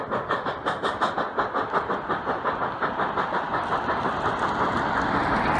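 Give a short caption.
Distant K-28 2-8-2 steam locomotive pulling a passenger train, its exhaust chuffing in a quick, even rhythm that grows a little fainter as the train moves away.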